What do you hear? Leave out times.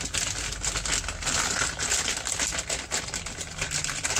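Clear plastic bag crinkling and rustling as a carburettor is lifted out of a cardboard box and unwrapped.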